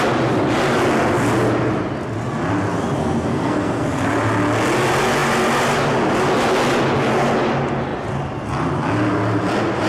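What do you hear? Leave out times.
Monster truck engine running loud and revving, its pitch climbing and falling back several times.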